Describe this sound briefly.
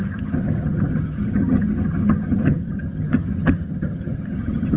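Windraider Rave trimaran under sail, water rushing and splashing past its hull, with a steady low hum and scattered short knocks and slaps.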